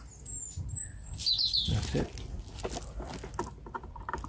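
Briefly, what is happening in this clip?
Scattered small clicks and taps of a screwdriver working the wire terminal screws of a small solar charge controller.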